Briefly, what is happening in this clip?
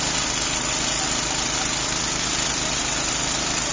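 Small petrol engine of a portable well-drilling rig running steadily at constant speed, turning the drill rod during drilling.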